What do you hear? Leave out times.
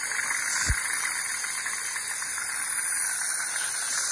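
Dental high-volume suction hissing steadily while an ultrasonic scaler sprays water on the teeth, the spray drawn off through a DryShield mouthpiece and a Nu-Bird suction mirror.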